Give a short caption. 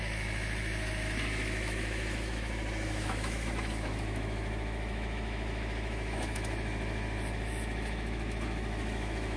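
A backhoe's diesel engine runs steadily and loudly at an even speed, with a few faint knocks here and there.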